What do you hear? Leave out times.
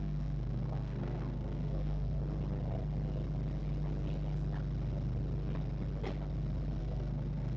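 Steady low hum of a Singapore MRT train standing at a station platform, with a few faint clicks.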